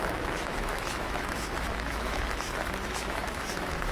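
Steady rain falling, a dense even hiss with scattered faint drop ticks.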